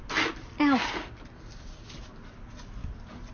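A person's voice: a short breathy exclamation followed by a spoken "No" falling in pitch, then faint scattered clicks and rustles.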